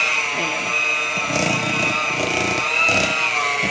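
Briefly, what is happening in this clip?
Electric hand mixer running in thick cookie dough, its motor whine wavering up and down in pitch as the beaters meet the dough's resistance, with a few short knocks.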